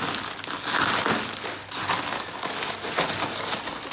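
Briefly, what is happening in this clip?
A plastic mailer bag and bubble wrap crinkle and rustle as a parcel is pulled open and unpacked by hand.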